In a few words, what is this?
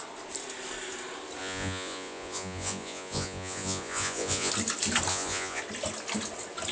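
water splashing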